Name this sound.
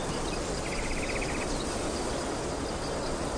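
wind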